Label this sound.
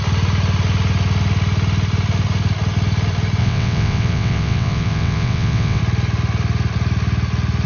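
motorcycle engine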